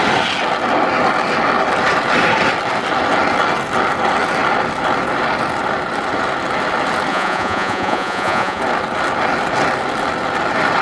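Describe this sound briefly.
Gas brazing torch burning with a steady hiss as brass filler is melted onto a steam engine piston to build it up oversize.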